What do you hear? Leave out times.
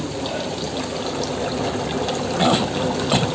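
Steady pouring and trickling of water in a saltwater aquarium sump around a protein skimmer.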